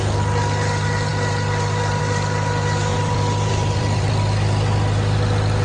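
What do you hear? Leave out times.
Farmall M tractor's four-cylinder engine running steadily.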